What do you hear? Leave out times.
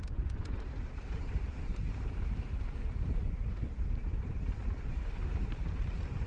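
Wind buffeting the microphone of an action camera on a mountain bike riding fast down dirt singletrack, a steady low rumble with many sharp clicks and rattles from the bike and tyres over rough ground.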